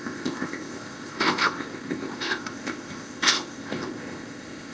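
Hitachi hydraulic excavator at work: a steady engine drone, with three or four short scraping clatters as its bucket digs into stone and earth.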